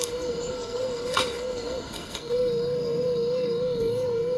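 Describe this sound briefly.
Steady, warbling insect drone that breaks off briefly a few times.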